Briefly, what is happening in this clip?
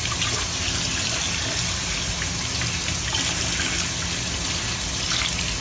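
Kitchen tap running steadily into a stainless steel sink while a bunch of greens is rinsed under the stream, water splashing off the stalks and hands, with a few brief louder splashes.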